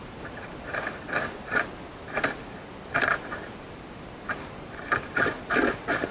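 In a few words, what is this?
squirrel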